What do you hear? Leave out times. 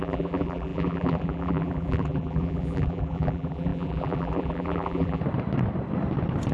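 Fireworks display: many aerial shells bursting in quick, irregular succession, sharp bangs and crackles over a steady low rumble.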